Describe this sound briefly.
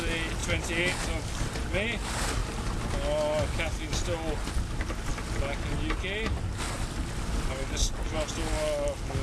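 Wind buffeting the microphone in a steady low rumble, with water washing past the hull of a small open boat under way in a choppy sea.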